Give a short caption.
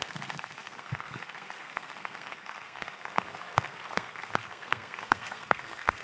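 Audience applauding: a dense patter of many hands clapping.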